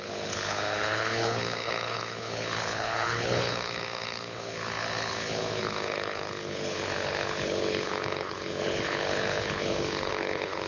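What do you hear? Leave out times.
A two-stroke brush cutter engine with an expansion-chamber exhaust, running while it cuts grass.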